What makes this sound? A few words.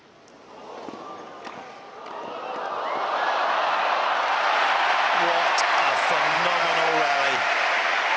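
tennis rally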